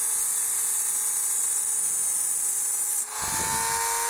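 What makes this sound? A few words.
rotary tool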